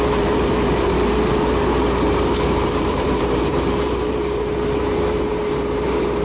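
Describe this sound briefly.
Wood lathe running steadily with a constant humming tone while sandpaper is held against the spinning pen blank, a light, even rubbing hiss.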